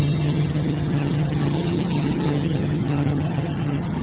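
Steady low rumble of street traffic with a mix of background voices, the ambient noise of a busy market street.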